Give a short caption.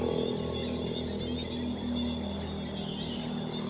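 Outdoor natural ambience: a steady high-pitched insect trill with a few scattered bird chirps.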